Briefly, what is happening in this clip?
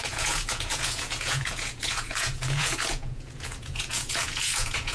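Foil wrapper of a Panini Mosaic soccer card pack crinkling and tearing as it is opened by hand.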